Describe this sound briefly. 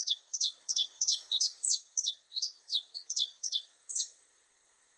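Saffron finch (canário-da-terra) singing.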